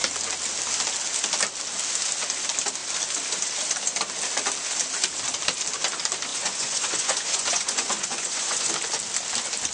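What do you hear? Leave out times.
Hail and rain falling steadily on a wooden deck, mulch and lawn, with half-inch to one-inch hailstones in the storm: a dense, even hiss dotted with many small sharp ticks of stones striking.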